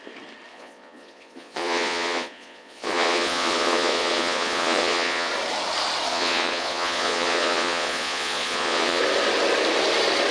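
Firefighting hose nozzle spraying water. It opens in a brief burst about one and a half seconds in, then runs as a loud, steady hiss of spray for about eight seconds before shutting off suddenly.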